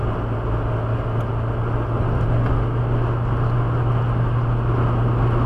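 A car at highway speed, about 110 km/h, heard from inside the cabin: a steady low drone of engine and tyres on asphalt, getting slightly louder as it speeds up.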